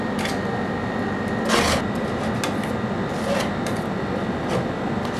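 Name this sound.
spatula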